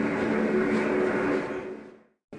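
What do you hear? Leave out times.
Newsreel soundtrack played through a TV.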